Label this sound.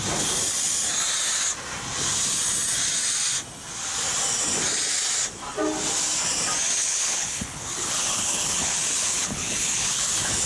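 steam locomotive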